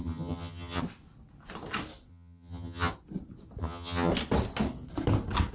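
Homemade pumpkin slime with pumpkin seeds being squeezed and pressed by hand on a tabletop: irregular sticky squelches and pops, with a few heavier thumps of the hands against the table in the second half.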